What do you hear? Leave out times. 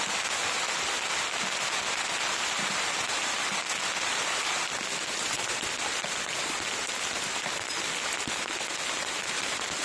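Steady rain falling, with many sharp individual drops ticking close by throughout.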